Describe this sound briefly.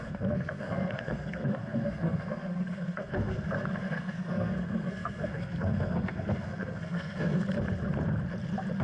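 Water rushing and splashing along the hull of an RS Aero sailing dinghy driven hard upwind, with wind buffeting the deck-mounted microphone.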